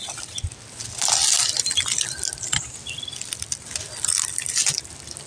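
Soft crackling and rustling of dry leaves, twigs and plant stems on the forest floor as wild violets are picked by hand, with scattered short snaps, the loudest cluster about a second in.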